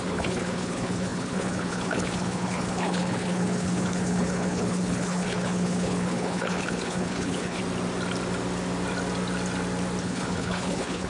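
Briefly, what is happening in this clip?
Water trickling and splashing into an aquarium tub from a filter outlet, with many small droplet ticks, over a steady low motor hum.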